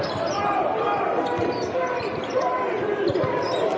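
Basketball arena sound during live play: a steady crowd murmur, with a basketball being dribbled on the hardwood court.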